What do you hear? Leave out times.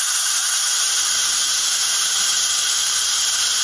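Air hissing steadily out of a logging cart tire through the open valve stem, its valve core unscrewed, as the tire deflates.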